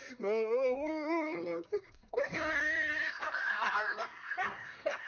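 A man laughing hard. For the first couple of seconds the laugh wavers up and down in pitch. After a brief pause, from about two and a half seconds in, it turns harsher and breathier.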